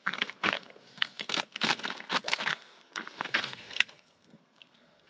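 Boots crunching and scuffing on packed snow and ice beside a tip-up hole: a run of irregular crunches that eases off after about three and a half seconds, with one sharp click about four seconds in.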